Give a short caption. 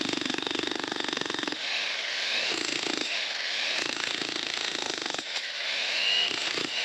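A VEVOR 110-volt electric demolition jackhammer hammering its bit into hard rock, loud and continuous, the hammering heavier in spells as the operator bears down on it: the harder it is pushed, the harder it hammers.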